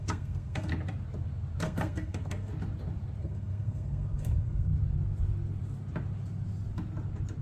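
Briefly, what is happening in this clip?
Metal side cutters clicking and scraping against a short cotter pin in a bicycle's rear disc brake caliper, in irregular sharp clicks.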